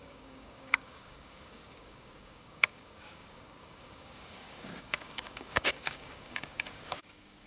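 Handling noise from a handheld camcorder: two isolated sharp clicks, then a quick run of clicks and rustling as the camera is swung about, which cuts off abruptly near the end.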